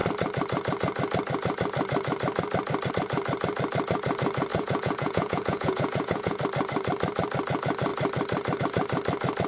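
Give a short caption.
Old Yanmar single-cylinder diesel stationary engine running steadily with no load, a regular, even beat of firing strokes.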